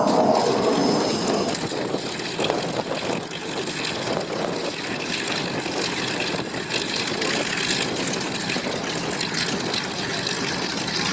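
Radial-engined propeller trainers idling and taxiing, a steady rough engine and propeller noise.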